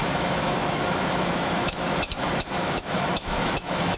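A hammer tapping a tapered dowel pin down into an OD grinder tailstock casting to seat it: a steady run of taps about three a second, starting about one and a half seconds in, over a steady background noise.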